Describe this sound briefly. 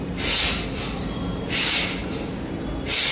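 Forceful rhythmic breathing of a yoga breathing exercise.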